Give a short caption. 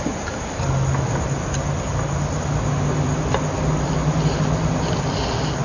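A high, steady insect trill with a fast pulsing rhythm, typical of a cricket.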